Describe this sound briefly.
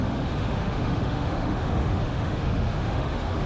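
Mountain stream rushing steadily over rocks close by, an even, unbroken water noise.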